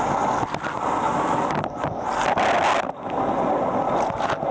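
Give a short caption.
Fisher & Paykel Nautilus dishwasher mid-wash, heard from inside the tub: a dense rush of water jets spraying across the racks and pelting the camera, over the running wash pump.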